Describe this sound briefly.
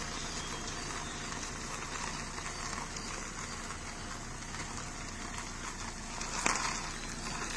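A compact SUV's engine idling steadily as the car creeps backward on the clutch alone, with no accelerator applied.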